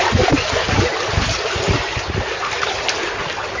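Wind buffeting the microphone in irregular low rumbling gusts over a steady rushing hiss of wind and choppy sea.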